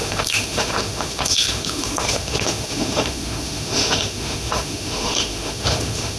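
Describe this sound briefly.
Close-miked eating sounds from someone eating roti and chicken curry by hand: chewing and wet mouth smacks with frequent sharp, irregular clicks.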